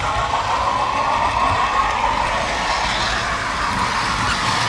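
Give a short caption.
Model train running along the track, heard close up from a wagon in the train: a steady rolling rumble and rattle of small wheels on the rails.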